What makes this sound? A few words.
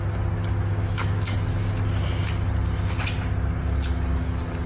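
chewing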